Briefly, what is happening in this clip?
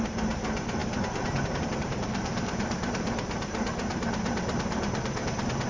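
Steam donkey, a steam-powered logging winch, running steadily under load as it winds in the main line to drag logs in. It has a fast, even beat and a steady low hum.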